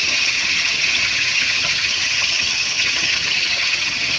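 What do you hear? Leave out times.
Small whole fish sizzling in hot oil in a pan on a portable gas stove: a steady frying hiss.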